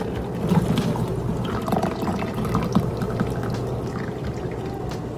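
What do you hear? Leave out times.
Hot pasta water draining out of a colander of cooked pasta back into the pot, running and dripping steadily, so that the pasta water is kept.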